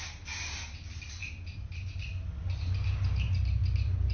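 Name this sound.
spray can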